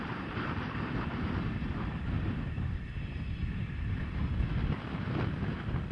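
Two-car KiHa 40/48 diesel railcar train running along the line: a steady low rumble of engine and wheels, with wind buffeting the microphone.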